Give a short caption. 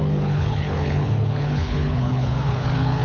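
Car engine revving hard at high rpm during a burnout, its pitch rising and falling as the throttle works, over the rushing noise of spinning tyres.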